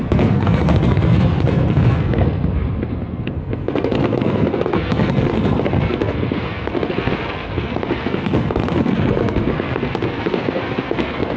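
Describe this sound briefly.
Fireworks display: a dense, continuous barrage of aerial shell bursts and crackle.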